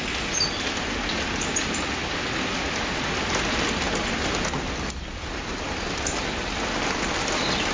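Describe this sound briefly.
Steady heavy rain falling as an even hiss, with short high bird chirps now and then.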